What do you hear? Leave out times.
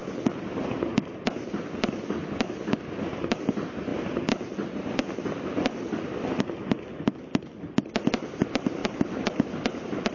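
Evolution 'Vulcan' compound firework cake firing a continuous barrage: many sharp bangs over a dense, unbroken hiss of launches and bursts.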